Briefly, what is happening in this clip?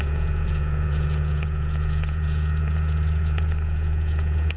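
Motor vehicle engine running steadily at cruising speed, with wind and road noise.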